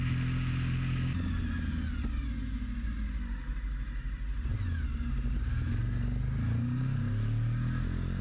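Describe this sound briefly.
Sportbike engine running under way.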